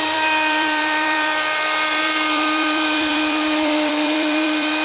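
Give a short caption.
Electric plunge router running with a steady high whine as its bit rounds over the edge of a teak wooden speargun stock, the pitch wavering slightly as it cuts.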